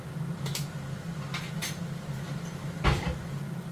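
A few light clicks as a small herb jar is shaken over a cooking pot, then a single louder knock about three seconds in, over a steady low hum.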